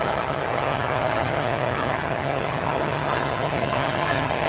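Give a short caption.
Busy multi-court volleyball gym: volleyballs being hit and bouncing at scattered moments over a steady din of indistinct voices, all echoing in the large hall.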